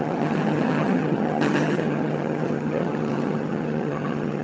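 Korail 351000-series subway train running through a tunnel, heard from inside the car: a steady rumble of wheels on rail, with one sharp clack about one and a half seconds in.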